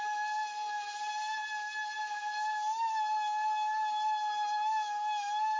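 Handheld electric detail sander running against a foam boat hull, a steady high whine with a slight wavering in pitch as it is pressed and moved over the foam.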